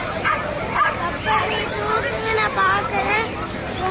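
Small pet animals making short, rapid high calls, several a second, over people talking at a crowded exhibition stall.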